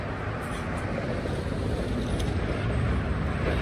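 Steady outdoor traffic noise from a nearby street, a low even rumble that swells slightly.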